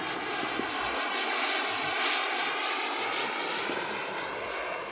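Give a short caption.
Radio-controlled model jet flying past.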